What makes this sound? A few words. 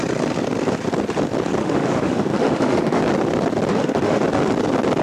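motorcycle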